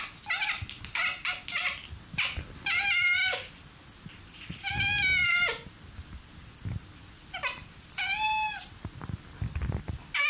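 A tabby cat vocalising up at a mosquito overhead: first a quick run of short chirps, then three drawn-out meows about two to three seconds apart, each dropping in pitch at its end.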